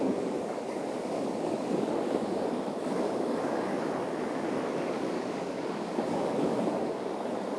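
Waves washing steadily against the shore, an even rushing noise with no distinct breaks or impacts.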